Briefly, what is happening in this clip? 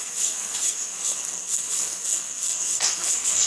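Outdoor ambience: many small birds chirping rapidly over a steady high insect drone.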